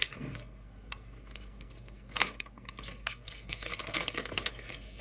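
Paper wrapping and the cardboard box of a new MacBook Air being handled: rustling and crackling with many short, sharp clicks and taps as the wrap is pulled away and the laptop lifted out.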